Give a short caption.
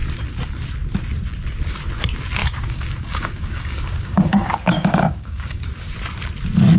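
Farrier's hoof rasp filing a horse's hoof, in runs of rough back-and-forth strokes with short pauses between them.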